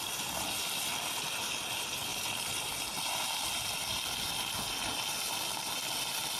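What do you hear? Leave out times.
Pieces of frog frying in hot oil in a pan over a wood fire.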